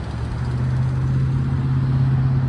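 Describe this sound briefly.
Road traffic rumbling steadily.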